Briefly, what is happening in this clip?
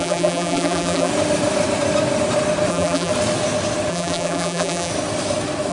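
Gallus EM 510 slitter rewinder and die cutter with its TR 510 turret rewinder running in production: a steady mechanical drone with a strong, even mid-pitched whine.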